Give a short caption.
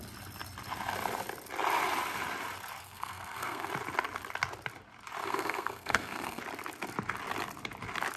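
A thin plastic packet crinkling as whole black peppercorns are poured and shaken out of it into the open hopper of a solid aluminum Mannkitchen Pepper Cannon pepper mill, the peppercorns rattling in as many small clicks. It comes in spells.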